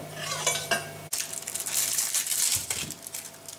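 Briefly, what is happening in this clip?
Kitchen utensil sounds: clattering and scraping in the first part.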